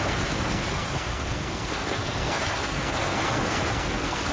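Steady wind buffeting the microphone over a continuous rush of waves.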